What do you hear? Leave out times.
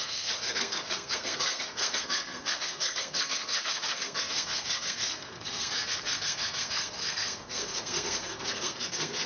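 Hand sanding the cut edges of the power-pod hole in a model aircraft wing: fast back-and-forth rubbing strokes in two long spells.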